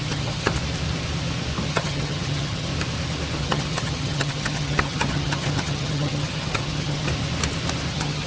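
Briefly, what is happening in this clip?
Steady hiss with many small scattered clicks and ticks as the cardboard box insert, plastic charger and cable are handled.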